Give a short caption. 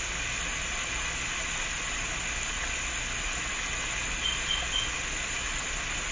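Steady sizzling hiss from cooking on the stove.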